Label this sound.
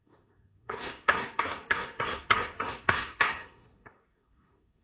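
scrubbing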